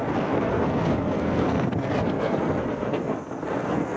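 Wind buffeting the camera microphone: a loud, steady, rumbling noise.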